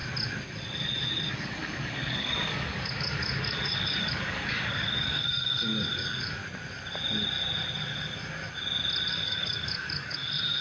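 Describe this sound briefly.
Night insects calling: a high held note alternating with a rapid pulsed trill.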